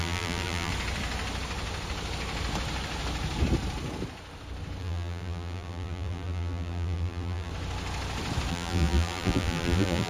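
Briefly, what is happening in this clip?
MAN TGS 18.480 tractor unit's inline-six diesel engine idling steadily.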